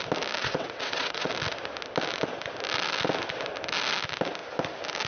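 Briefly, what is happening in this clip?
Red Baron large firework barrage cake firing shot after shot.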